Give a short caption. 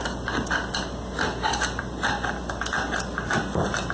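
P51 military can opener cutting around the rim of a steel food can, a run of irregular sharp clicks and crunches as the blade is rocked forward and bites into the lid.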